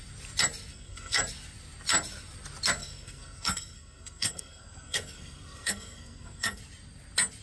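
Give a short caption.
A hand tool striking something hard in a steady rhythm.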